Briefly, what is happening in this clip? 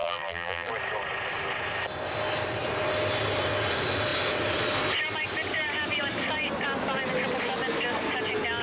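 Boeing 777 on final approach, its GE90 turbofans growing steadily louder as it nears and passes low overhead.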